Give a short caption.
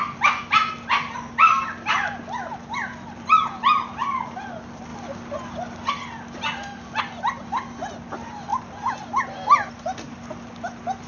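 Month-old German Shepherd puppies yipping and whimpering in short, high calls, many in quick succession.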